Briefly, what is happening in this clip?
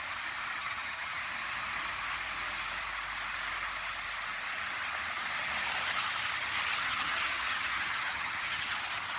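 Steady hiss of rain and water running over a flooded street, with a car driving slowly through the water.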